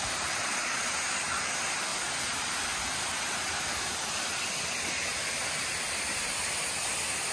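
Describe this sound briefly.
Saruo Falls, a two-tier waterfall, rushing steadily with an even hiss of falling water.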